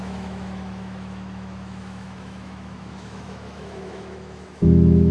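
Background film score: a low sustained drone slowly fading, then a louder held chord entering abruptly near the end.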